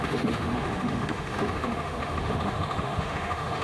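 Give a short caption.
River water sloshing and pouring as a wading man lifts and empties plastic-bottle fish traps, with small splashes and knocks.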